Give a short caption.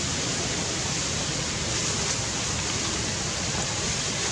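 Steady, even hiss of outdoor background noise.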